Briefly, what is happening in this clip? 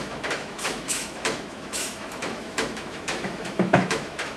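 A few short hisses of aerosol lubricant sprayed into an electric fan motor's bearing, among light clicks and knocks from handling the motor and spray can.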